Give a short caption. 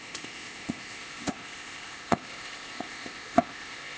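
Knife blade cutting and splitting sugarcane stalks held upright on a wooden plank: a series of about nine short, sharp cracks and knocks at uneven intervals.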